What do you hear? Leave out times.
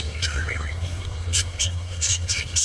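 Budgerigars chirping and chattering in short high bursts over a steady low hum, with quick clicking mixed in.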